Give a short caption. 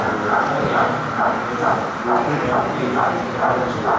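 Model steam tank locomotive running along the layout.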